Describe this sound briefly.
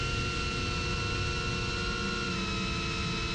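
FPV quadcopter's brushless motors whining at a steady pitch, several tones together, with wind rumbling on the onboard GoPro's microphone.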